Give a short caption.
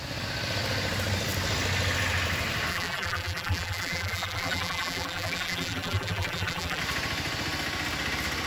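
A motor vehicle's engine running with a steady low hum.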